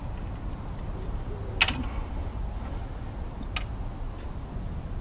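A few sharp clicks and knocks from a metal lawnmower handlebar and its drive cable being handled and fitted, the loudest about two seconds in, over a low steady rumble.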